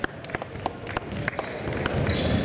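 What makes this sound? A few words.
scoreboard horn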